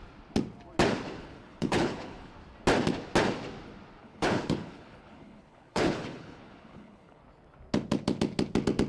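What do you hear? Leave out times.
Royal Fireworks 'Ano's Big Box' multi-shot firework cake firing. A few dense bursts of shots open it.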